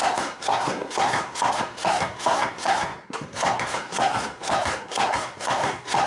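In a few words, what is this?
toy blaster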